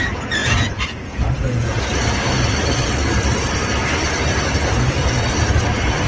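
Inside a moving bus cabin: the diesel bus engine runs with a steady low drone under road and tyre noise. The engine sound drops briefly about half a second in, then returns and holds steady.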